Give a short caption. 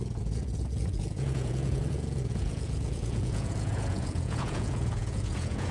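A 1963 Ford F100 pickup's engine running at low revs as the truck pulls forward slowly.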